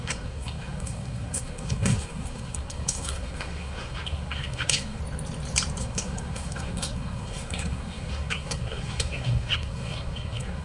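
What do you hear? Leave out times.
A person biting and chewing pork ribs in black bean sauce: faint, scattered wet mouth clicks and smacks over a steady low hum.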